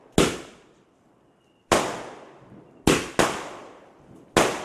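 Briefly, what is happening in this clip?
Century Fireworks 'Sweet Secrets' 30-shot multi-colour sky shot cake firing.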